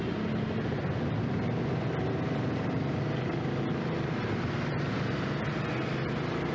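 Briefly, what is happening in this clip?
Yamaha 115 cc single-cylinder motorcycle engine running while riding in traffic, its note rising and falling with the throttle.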